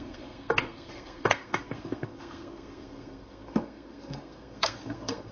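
Tools and equipment, a soldering station among them, being handled and set down on a wooden tabletop: a series of sharp clicks and knocks at uneven intervals, loudest about a half and one and a half seconds in.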